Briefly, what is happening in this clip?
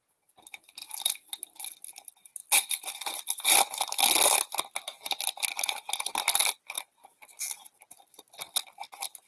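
Foil wrapper of a hockey card pack crinkling and tearing as it is opened by hand.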